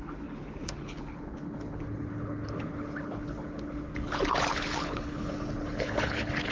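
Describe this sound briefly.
Water splashing and trickling beside a boat as a northern pike is held in the water by hand and released.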